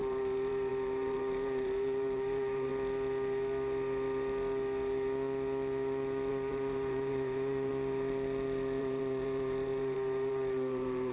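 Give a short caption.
A giant-scale RC plane's 40cc CRRC two-stroke gas engine and propeller running steadily in flight, heard from on board.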